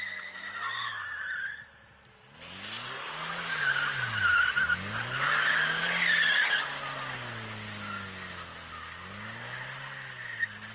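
Ford Sierra 2.0i's four-cylinder engine running on LPG, revving up and down again and again while the car slides in circles, its tyres squealing and skidding over sand-covered asphalt. The sound drops away briefly about one and a half seconds in, then comes back, and fades near the end.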